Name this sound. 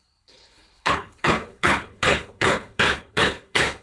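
mortise chisel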